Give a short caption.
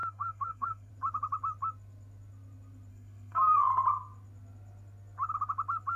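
A local zebra dove (perkutut) singing.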